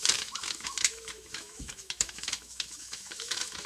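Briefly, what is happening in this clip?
A sheet of paper being opened out, folded and creased by hand: a rapid, irregular run of crisp crackles and taps.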